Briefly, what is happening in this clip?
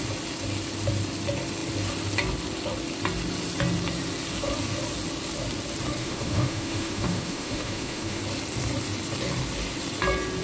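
Onions and garlic sizzling in hot oil in an enamelled cast-iron pot, sautéing until fragrant and lightly browned as the base of a stew. They are stirred and scraped with a wooden spoon, with a few light clicks of the spoon against the pot.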